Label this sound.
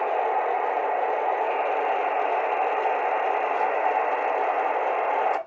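radio static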